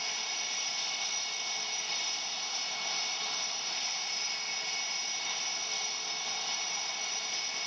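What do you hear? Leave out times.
Twin General Electric F404 turbofans of a CF-18 Hornet fighter idling: a steady, unchanging high-pitched jet whine over a rush of noise.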